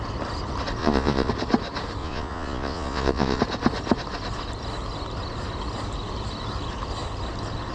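Spinning fishing reel being cranked, giving two short runs of rapid clicking, about half a second in and again around three seconds in, over a steady low rumble.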